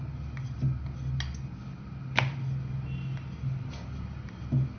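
Wooden rolling pin rolling dough on a marble board: a steady low rumble with a few sharp clicks and knocks. The loudest click comes about two and a half seconds in.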